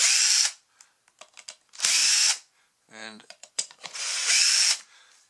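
Cordless drill-driver spinning in three short bursts, the last about a second long, backing screws out of a plastic gearbox housing, each burst starting with a rising whine as the motor spins up.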